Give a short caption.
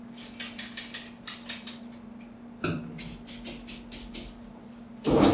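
Quick clicks and rattles.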